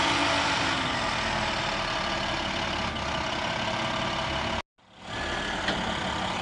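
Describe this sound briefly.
The Maxxforce 10 diesel engine of an International 7500 crane truck running steadily while driving the crane's hydraulics.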